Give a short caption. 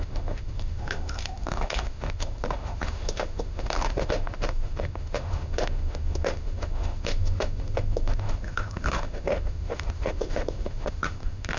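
Close-up biting and chewing of dry Turkestan clay and chalk coated in paste: soft crunches and crisp crackles as the lumps break up in the mouth, continuous and irregular.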